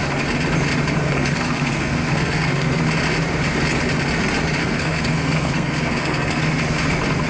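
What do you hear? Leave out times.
TGM6V diesel shunting locomotive running along the track, its engine drone and wheel-on-rail noise steady.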